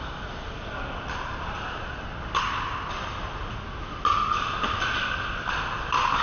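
Pickleball paddles striking a plastic pickleball during a doubles rally: a run of sharp pops, the loudest about two and a half, four and five and a half seconds in, each ringing briefly in a large hall.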